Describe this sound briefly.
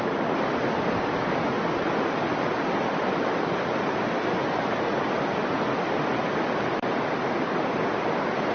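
Steady rush of a river flowing over rocks.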